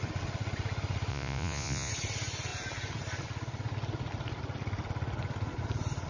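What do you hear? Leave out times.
Small motorcycle engine running steadily at low riding speed, with wind rushing over the microphone.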